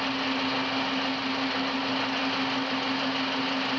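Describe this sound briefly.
Powered conveyor belt running with a steady mechanical hum: one strong low drone over an even rushing noise.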